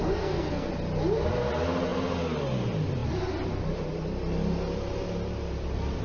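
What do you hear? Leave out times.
Motorcycle engine running under way.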